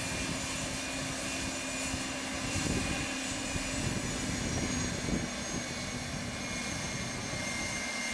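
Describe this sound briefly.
Bombardier Challenger 350's two Honeywell HTF7350 turbofan engines running at taxi power.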